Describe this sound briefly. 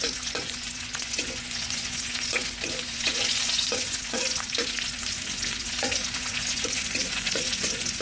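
Garlic cloves and green chillies sizzling in hot mustard oil in a kadai, with a metal spatula stirring and scraping them.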